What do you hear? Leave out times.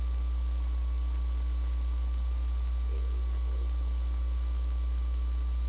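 Loud steady low electrical hum with a thin steady whine above it, mains hum carried on the recording.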